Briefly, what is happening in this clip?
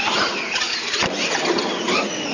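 Radio-controlled monster trucks' electric motors whining, the pitch rising and falling again and again with the throttle, with short knocks of the trucks hitting ramps and landing.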